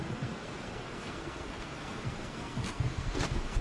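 Steady rushing outdoor noise with no words. Near the end come a few light knocks and a low rumble, as long bundles of steel framing are carried close past.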